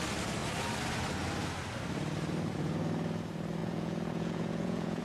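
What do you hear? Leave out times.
Birds chirping with a few sharp clicks.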